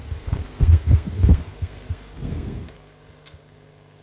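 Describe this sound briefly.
Handheld microphone being handled and lowered.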